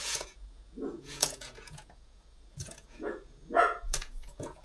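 A dog barking a few short times, not loudly, with a sharp click about four seconds in.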